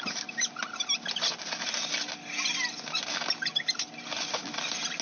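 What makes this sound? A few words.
stapler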